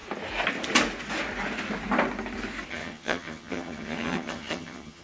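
Handling noise from a flat-screen TV being turned and set back in place on a table with its HDMI cable attached: several light knocks and scrapes, spread irregularly.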